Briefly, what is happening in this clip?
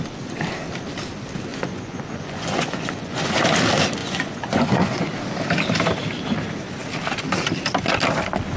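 Dry firewood sticks rustling and knocking together as a bundle is handled and tied with rope.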